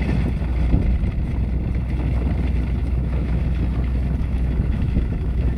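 Tractor engine and towed round baler running steadily as the rig pulls away, with wind rumbling on the microphone.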